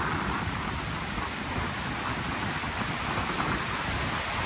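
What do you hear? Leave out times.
Fast white water rushing steadily.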